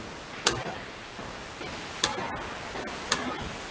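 Three faint, sharp computer mouse clicks at uneven spacing over quiet room tone.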